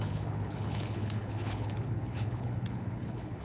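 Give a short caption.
Light, irregular crackling of dry leaves and twigs under a dog's paws as it walks and sniffs through leaf litter, over a steady low hum.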